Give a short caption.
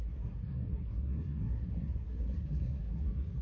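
Vande Bharat Express electric multiple-unit train running along the track, a steady low rumble of wheels and running gear.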